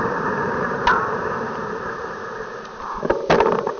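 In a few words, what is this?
wind noise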